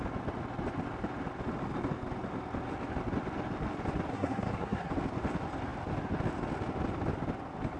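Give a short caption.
Royal Enfield Himalayan's 411 cc single-cylinder engine running steadily while the motorcycle is ridden, mixed with heavy wind noise on the handlebar-mounted action camera's microphone.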